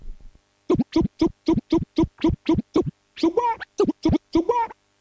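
Vinyl scratching on a turntable, with the record pushed back and forth by hand to play a sound as a drum rhythm. About a second in come evenly spaced scratch strokes, about four a second. From about three and a half seconds in they give way to a quicker, uneven run of fuller strokes.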